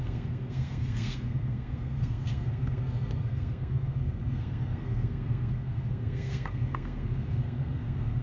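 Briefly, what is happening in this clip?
Steady low hum of indoor background noise, with a few faint clicks and knocks scattered through it and distant voices in the background.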